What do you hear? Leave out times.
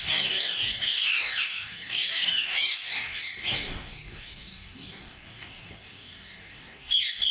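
Many small cage birds chirping and chattering together in dense, rapid, high calls.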